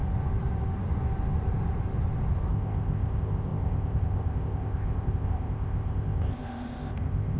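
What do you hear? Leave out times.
A truck driving on the road: a steady engine and road rumble with a constant whine running through it. Late on there is one short, pitched toot.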